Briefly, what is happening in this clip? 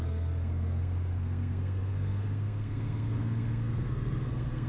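Plow truck's engine running under load, heard from inside the cab.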